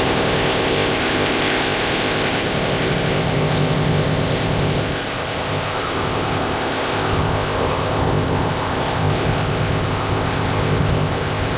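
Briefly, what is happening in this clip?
Slick 540 aerobatic monoplane's six-cylinder Lycoming piston engine and propeller droning steadily, heard from inside the cockpit with airflow rushing over the canopy.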